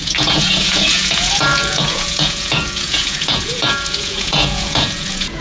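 Chopped garlic sizzling in hot oil in a metal wok while a metal spatula stirs it, with repeated scrapes and clinks of the spatula against the pan and the wok ringing briefly twice.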